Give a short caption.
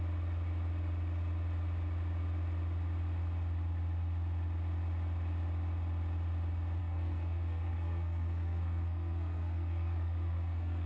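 Cessna 172's piston engine and propeller in flight, a loud steady drone with a strong low hum, heard from inside the cabin.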